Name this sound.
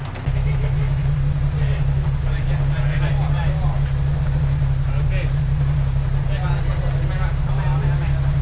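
hum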